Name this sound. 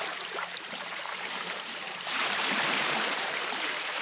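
waves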